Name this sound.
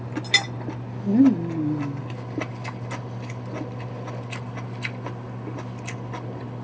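utensils on dishes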